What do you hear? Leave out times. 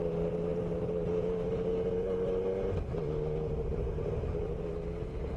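Yamaha MT-09 Tracer's inline three-cylinder engine accelerating through the gears while riding.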